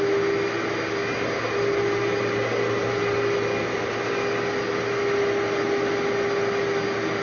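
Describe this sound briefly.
Commercial upright vacuum cleaner running steadily as it is pushed over carpet to lift dry soil, its motor giving an even hum with a strong steady whine.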